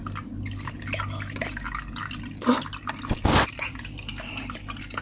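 Water dripping and trickling, many small drips over a low hum, with one brief louder burst of water noise about three and a half seconds in.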